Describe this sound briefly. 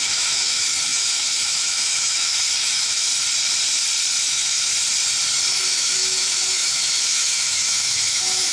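Steady hiss of steam escaping from a small steam tank locomotive standing at rest.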